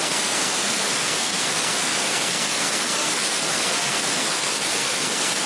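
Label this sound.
static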